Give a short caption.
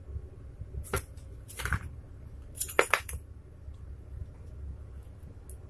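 Scattered clicks and clinks of a screwdriver, small screws and metal parts being handled while a cotton candy machine's spinner head is taken apart, over a low steady hum.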